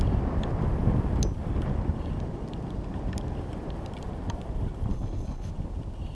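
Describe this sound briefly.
Wind rushing over a GoPro camera riding a high-altitude balloon in flight.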